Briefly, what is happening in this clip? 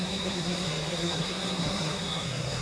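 Drone's electric motors and propellers whining steadily, heard from the drone's own camera. The pitch wavers up and down as the motors constantly adjust speed.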